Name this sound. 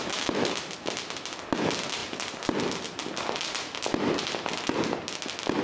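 firecrackers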